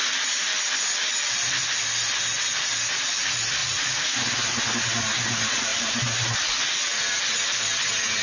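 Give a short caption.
Electric angle grinder with a sanding disc working along a TIG-welded seam on an aluminum body panel, a steady abrasive grinding hiss with the motor's tone wavering as it is pressed and lifted.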